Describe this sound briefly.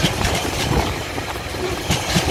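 Freight train's container wagons rolling past close by: a steady rumble with wheels clattering in repeated groups of clicks.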